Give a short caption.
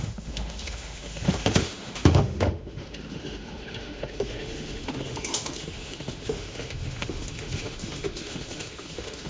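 Kitchen tap running into a stainless steel sink as a plastic tumble dryer filter frame is rinsed and scrubbed under it.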